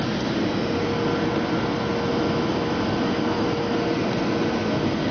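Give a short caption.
Steady engine and airflow noise heard inside the cabin of a Boeing 737-300 on its landing approach, from its CFM56-3 turbofans.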